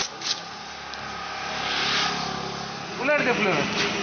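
Steady vehicle hum, with a rushing sound that swells to its loudest about two seconds in and then fades, as of a vehicle going by. A person's voice is heard briefly near the end.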